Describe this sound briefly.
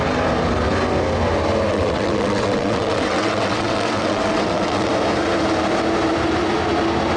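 A pack of dirt-track stock cars running together around the oval, their engines making a loud, steady drone whose overlapping pitches rise and fall slightly as the cars work through the turns.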